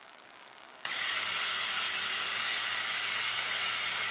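A Tyco 440 X2 HO slot car chassis is switched on about a second in and runs steadily on a dyno. Its small electric motor and gears give a steady whirring whine. The commutator has just been cleaned and the brushes reseated.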